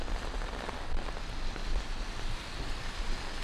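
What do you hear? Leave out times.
Steady rain falling on pavement and street surfaces, a dense patter of drops.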